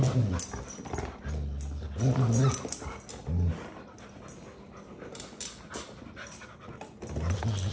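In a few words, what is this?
dog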